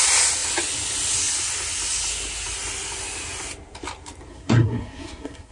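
Steady hiss of water running from a tap, cutting off about three seconds in. About a second later comes a single loud thump, then the soft sound of a shaving brush working lather on the face.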